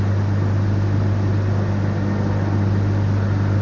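Steady low electrical hum with a faint whirr of running machinery from the CO2 laser cutter setup, unchanging throughout.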